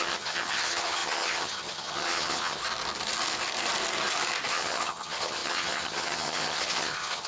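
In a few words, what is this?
balloon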